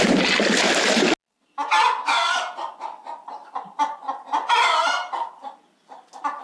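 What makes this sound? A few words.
chicken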